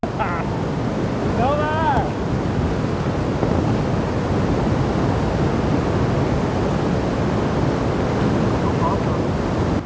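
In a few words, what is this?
river rapids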